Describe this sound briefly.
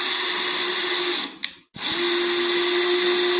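An 18 V cordless drill-driver running in bursts with a bit in the foot of a cast-iron sewing machine leg.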